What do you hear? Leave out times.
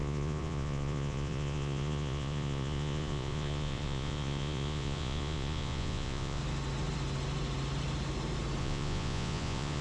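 Helicopter in flight: a steady engine and rotor drone with a constant low hum.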